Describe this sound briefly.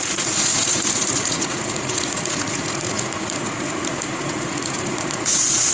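Tuna, egg and carrot patties sizzling as they fry in oil in a four-cup nonstick pan.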